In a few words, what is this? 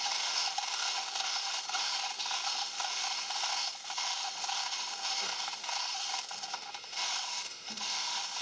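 sand mold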